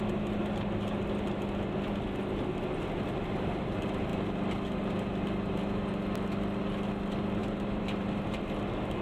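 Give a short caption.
Goggomobil's small two-stroke twin engine running steadily as the car drives along, heard from inside the car together with road noise.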